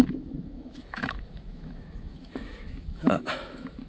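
A few brief rustles and patters of dry, sandy soil crumbled by hand from a soil auger into a plastic bucket, over a low rumble of wind on the microphone, with a short spoken 'Ah' near the end.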